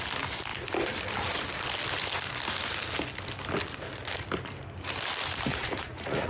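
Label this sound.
plastic bag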